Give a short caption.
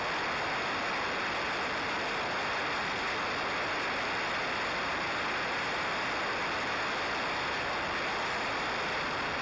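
Loud, steady rush of air over the microphone of a camera riding on a Parrot Disco fixed-wing drone in flight, with a faint steady whine mixed in.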